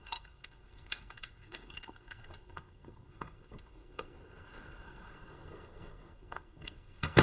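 Utility knife cut along a steel ruler through a thin rubber sheet on a cutting mat: scattered small clicks and taps of blade and ruler, a faint scraping stretch about four and a half seconds in, and a sharper knock near the end.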